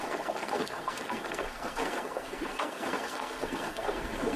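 Steady wash of river current against the hull of an anchored fishing boat, with a single sharp click about three seconds in.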